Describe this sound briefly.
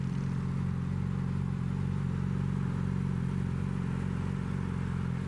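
2014 Yamaha R6's 600 cc inline-four idling steadily through an aftermarket Two Brothers Black Series exhaust, with no revving.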